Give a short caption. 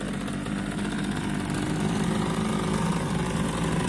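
Motorcycle engine running hard under a heavy timber load, the revs rising and falling again and again.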